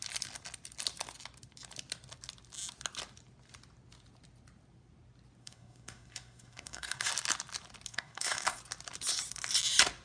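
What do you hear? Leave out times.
Foil trading-card pack wrapper crinkling and being torn open by hand, in crackly spells.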